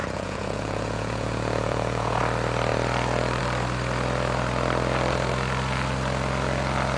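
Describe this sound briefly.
Cessna 182's six-cylinder piston engine and propeller running steadily on the ground, a steady drone.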